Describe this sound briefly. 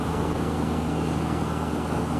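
An engine idling steadily, a low even running sound that does not change in pitch or loudness.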